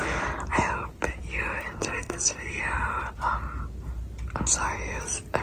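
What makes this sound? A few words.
finger tapping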